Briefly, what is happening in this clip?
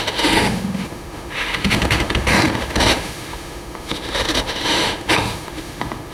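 Hand carving gouge paring maple, each push slicing off a long curled shaving with a short scraping hiss.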